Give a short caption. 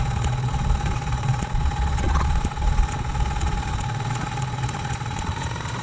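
LEGO-built two-stroke combustion engine with spark ignition running fast: a dense, rapid clatter of firing. A whine rides over it and climbs in pitch in a few steps as the engine speeds up.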